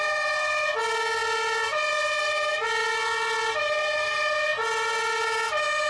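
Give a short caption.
Several fire engine sirens sounding at once.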